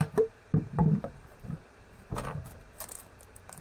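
Handling noise: a series of sharp knocks and clicks as objects are moved about and a plastic bottle is reached for and picked up. The loudest knock comes just under a second in.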